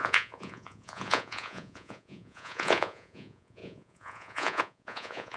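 Paper mailer envelope crinkling and rustling in short, irregular bursts as it is cut and pulled open by hand.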